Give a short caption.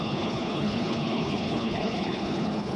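Racing motorcycle engines droning at a distance around the circuit.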